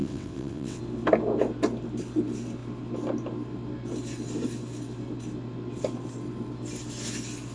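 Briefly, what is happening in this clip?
Scattered light clicks, taps and rustles of a plastic bag, food containers and eggs being handled on a table, over a steady low hum.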